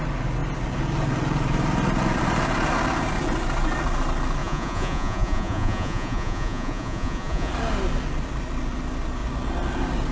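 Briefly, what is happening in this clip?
Car engines idling, with other vehicles moving slowly past in stopped traffic; a steady engine and traffic sound with no sudden events.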